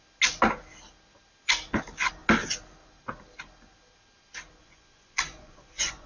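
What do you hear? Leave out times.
Two-part body filler being mixed with its hardener: short scraping strokes in irregular bursts.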